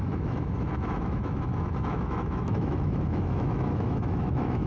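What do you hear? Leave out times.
Honda Varadero 125's small V-twin engine running at steady road speed, mixed with wind rush on the rider's camera microphone.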